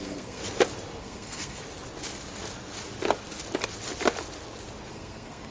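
About half a dozen sharp crackles and rustles: a shemagh knotted into a carrying pouch being lifted and slung over the shoulder, with feet shifting on damp leaf litter. The loudest come near the start and about half a second in, with a few more around three to four seconds in.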